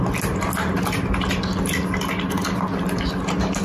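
A Rottweiler eating wet food from a steel dog bowl: quick, irregular chewing and lapping smacks with light knocks against the bowl, over a steady low hum.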